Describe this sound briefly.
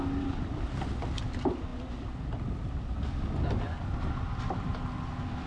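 Small fishing boat under way at sea: its engine hums steadily under wind on the microphone and water washing past the hull, with scattered light knocks on board.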